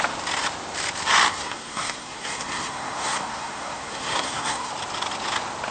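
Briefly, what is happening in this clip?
Pencil hatching on drawing paper: several spells of quick scratchy strokes.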